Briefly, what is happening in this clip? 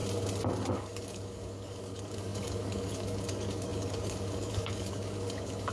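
Gyoza pan-frying, a steady sizzle and crackle of oil with a low hum underneath.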